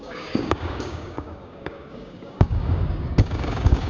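Loaded barbell with bumper plates dropped onto a lifting platform: a heavy thud about two and a half seconds in, then another as it bounces, with lighter sharp clanks of bars around it. Background voices run underneath.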